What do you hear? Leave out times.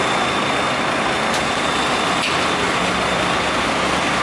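Steady road traffic noise.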